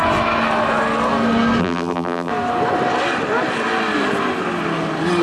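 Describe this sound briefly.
Historic Formula One cars' racing engines at high revs, the engine notes climbing and dropping back again and again as the cars accelerate through the gears.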